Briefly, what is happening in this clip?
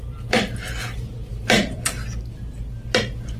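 Kitchen knife slicing mango on a plastic plate.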